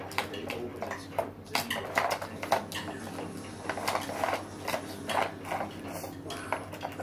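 Puppy nosing and pawing at a plastic bone-shaped puzzle feeder, its hard plastic caps knocking and clicking irregularly as the puppy works to get at the treats.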